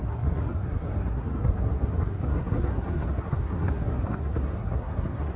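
Steady wind buffeting on the microphone over road noise, recorded from a car driving along the bridge deck.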